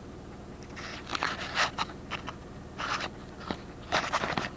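Irregular crunches and sharp knocks from a 2020 Toyota RAV4 crawling over a rough, rocky dirt wash, heard inside the cabin; the loudest is a single sharp knock about one and a half seconds in, with smaller clusters of crunching later.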